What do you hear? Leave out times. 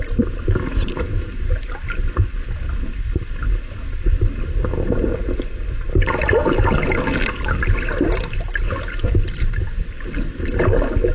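Muffled underwater sound heard through a camera in a waterproof housing.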